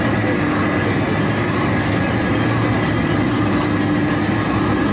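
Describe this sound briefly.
Machine-shop machinery running steadily, with lathes and electric motors making a continuous din: a steady low hum and a higher whine over a noisy wash.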